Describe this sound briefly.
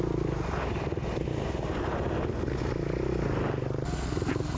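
Suzuki LT-R450 quad's single-cylinder four-stroke engine running.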